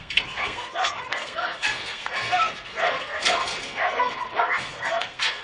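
Several dogs barking at once, short overlapping barks coming several times a second without a break.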